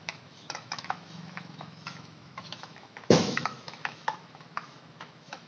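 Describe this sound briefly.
Field hockey sticks striking balls on an artificial turf.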